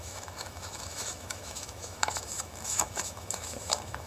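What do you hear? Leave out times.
A sheet of origami paper being folded and creased by hand: faint crinkling and sharp little crackles of the paper, in scattered bunches.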